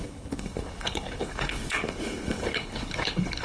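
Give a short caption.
Close-miked eating: biting into and chewing tender chicken pulled off a drumstick bone, with short clicks and crackles of mouth and meat scattered throughout.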